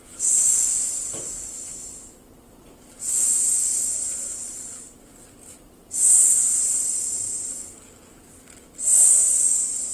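A woman making the letter sound "sss" four times, each a long hiss of about two seconds with short pauses between: the phonetic sound of the letter s.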